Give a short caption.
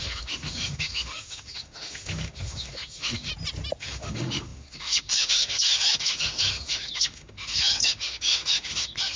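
Baby chicks peeping: many rapid, high-pitched cheeps that swell into louder spells and ease off again throughout.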